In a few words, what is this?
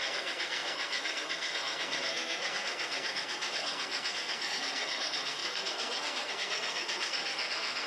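model train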